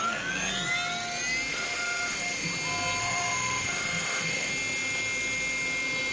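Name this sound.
CNC mill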